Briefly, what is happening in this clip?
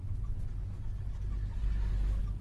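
Ashok Leyland 1613 truck's diesel engine running under way, heard from inside the cab as a low drone that grows louder and falls back as the driver works the throttle.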